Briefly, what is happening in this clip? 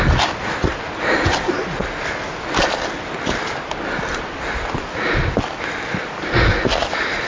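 Running footsteps on rocks and dry leaves, with a rapid rattling and knocking from the jostled gear and hard breathing from the runner.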